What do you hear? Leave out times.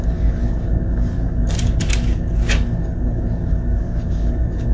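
Hands handling food: about five short, soft rustles and brushes as shredded chicken is laid onto a pita bread on a foam plate, over a faint steady hum.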